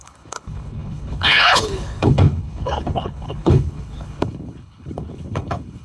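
Clunks and heavy thumps of a car door and of handling inside a car, with the two loudest thumps about two and a half and three and a half seconds in. Just before them comes a short hissing sound with a falling tone.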